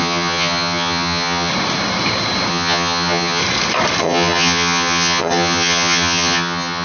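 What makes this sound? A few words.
tongs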